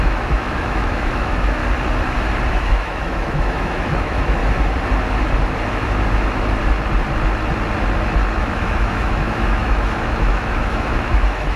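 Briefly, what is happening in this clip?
2001 KTM 520 EXC's single-cylinder four-stroke engine running hard at speed, heard from on the bike, mixed with heavy wind rush over the microphone. The sound is loud and steady.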